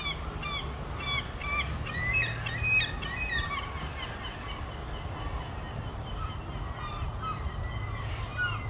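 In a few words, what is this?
birds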